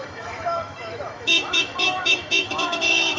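A car horn tooting in a quick string of short beeps that ends in one longer honk, starting about a second in, over people talking.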